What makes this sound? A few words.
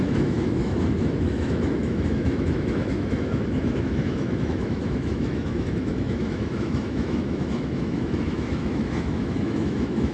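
freight train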